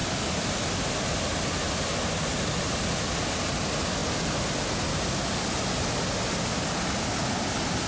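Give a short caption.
Water spilling over a low river weir: a steady, loud rush of falling water.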